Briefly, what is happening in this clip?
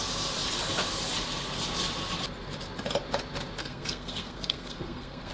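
Knife cutting and scraping through a striped jack (shima-aji) on a cutting board.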